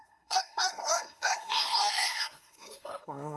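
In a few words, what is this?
dog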